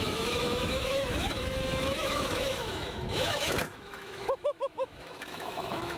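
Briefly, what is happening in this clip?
A CAKE electric motocross bike's motor whines, rising in pitch as the bike accelerates across grass and up a bank, with tyre and wind noise underneath.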